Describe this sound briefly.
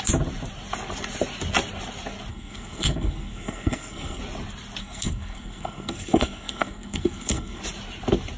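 Scattered light taps and clicks of a spoon against containers while soap batter is dolloped into a mould, about a dozen at uneven spacing.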